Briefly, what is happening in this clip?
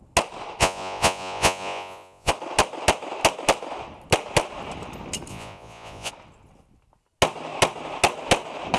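Shot timer gives one short start beep.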